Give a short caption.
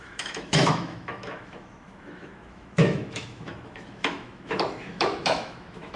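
Metal fuel-tank straps being handled and fitted to their mounting bracket: an irregular string of clanks, scrapes and rattles.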